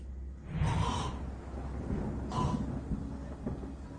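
A man gasping twice, sharp and breathy, as he is choked: a longer gasp about a second in and a shorter one past the middle. A steady low hum runs underneath.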